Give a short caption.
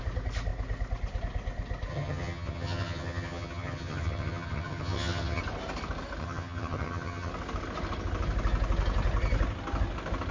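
Farm tractor's diesel engine running under load as it pulls a trailer of crushed stone.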